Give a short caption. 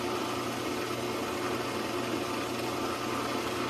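Metal lathe turning a 12L14 steel pin, the tool cutting steadily with a scratchy scraping of chips over the running motor and spindle.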